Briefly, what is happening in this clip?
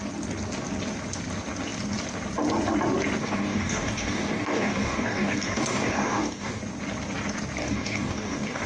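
Chicken in a thin yogurt gravy bubbling steadily as it simmers in a nonstick frying pan.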